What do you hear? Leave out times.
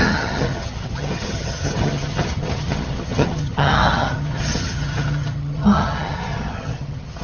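A person's soft breathing sounds.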